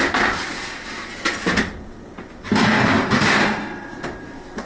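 Metal kitchen clatter: a baking sheet of ceramic ramekins set down on an electric stovetop and the oven rack and door being pushed shut. A sharp knock just after the start, another at about a second and a half, and a longer clatter around three seconds in.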